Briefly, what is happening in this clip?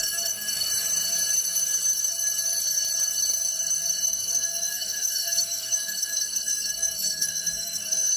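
Building fire alarm bells ringing loudly and continuously, a steady ring with many high overtones, sounding for a fire alarm test. A few dull knocks come through the ringing.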